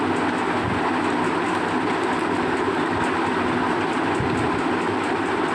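Steady, even rushing background noise with no breaks; no continuity beep from the multimeter is heard.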